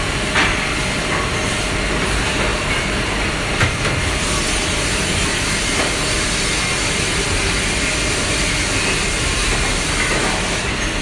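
Woodworking optimizing crosscut saw line running with a steady mechanical noise from its motors and conveyor, with a few sharp knocks of wooden strips against the machine.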